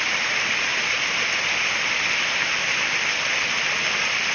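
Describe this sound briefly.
Steady, even rush of flowing water at a koi pond, a bright hiss with no breaks or splashes standing out.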